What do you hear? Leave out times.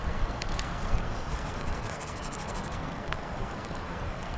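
Campfire embers crackling under a grill grate, with irregular sharp snaps over a steady rushing background.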